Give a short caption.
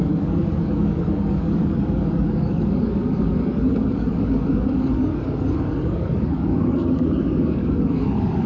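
A 2014 Thomas C2 school bus's Cummins ISB 6.7 inline-six turbodiesel idling steadily.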